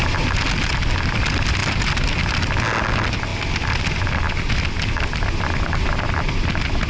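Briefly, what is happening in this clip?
Ford Focus RS at track pace, heard from inside the cabin: its 2.3-litre turbocharged four-cylinder running hard under a heavy blanket of wind and road noise.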